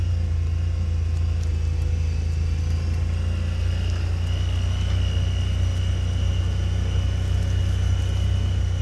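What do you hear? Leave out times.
A vehicle's engine running with a steady heavy low rumble and a thin high whine as it drives along a snowy dirt track.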